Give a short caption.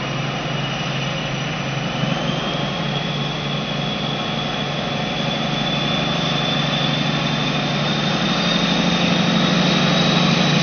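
InterCity 125 (Class 43) power car's diesel engine working hard as the train pulls away.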